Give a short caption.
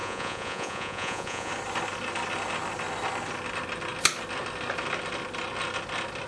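Small metal-turning lathe running steadily while a drill in the tailstock bores the centre of a cast wheel.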